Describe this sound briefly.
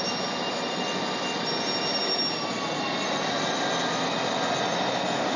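A Rhaetian Railway diesel locomotive runs slowly past with its work train of flat wagons, its engine rumbling and its steel wheels squealing on the rails in thin, high tones that come and go. The sound grows louder as the locomotive draws alongside.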